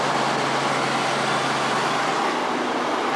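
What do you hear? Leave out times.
Cabin noise of a Robinson R44 Raven helicopter in flight, heard from inside the cabin: a steady, even rush of engine and rotor noise.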